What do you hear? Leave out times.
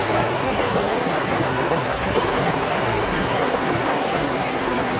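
Shallow stream rushing over rocks: a steady, even rush of moving water.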